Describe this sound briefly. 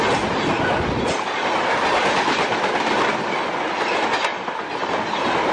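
Express train hauled by a WAP 7 electric locomotive passing close at speed: loud rushing noise with wheels clattering over the rail joints.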